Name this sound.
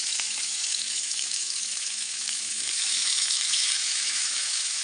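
frying fish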